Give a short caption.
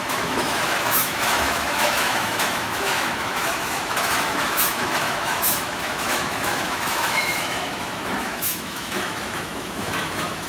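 Bottle depot sorting line running: a steady clatter of conveyors and sorting machines with irregular sharp clinks of returned bottles and cans knocking together.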